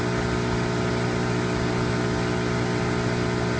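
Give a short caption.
A faint, steady electrical hum made of several unchanging low tones, over a light hiss.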